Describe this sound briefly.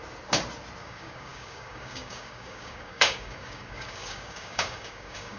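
Handling sounds from a running vest being pulled on and its straps adjusted.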